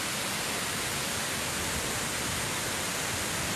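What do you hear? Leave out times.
Steady, loud roar of water jetting from Tarbela Dam's outlets and crashing into a great cloud of spray.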